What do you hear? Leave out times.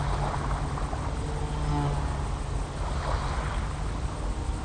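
Small propeller plane's engine droning as it flies low past.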